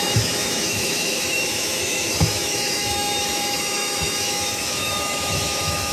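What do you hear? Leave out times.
A few light clicks and knocks.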